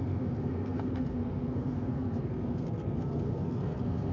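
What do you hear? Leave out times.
Steady low drone of cabin noise inside an Airbus A350-900 climbing out: the Rolls-Royce Trent XWB engines and the airflow over the fuselage, with a few faint clicks.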